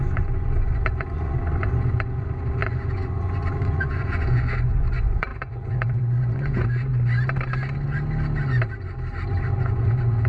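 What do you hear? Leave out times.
Side-by-side UTV engine running at shifting revs as the machine drives a bumpy dirt trail, heard from inside its open cab, with frequent knocks and rattles from the body.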